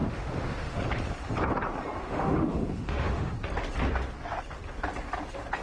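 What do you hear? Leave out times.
Mountain bike riding down a rough dirt track: tyres rumbling over the ground and the bike knocking and rattling irregularly over bumps, with wind buffeting the microphone.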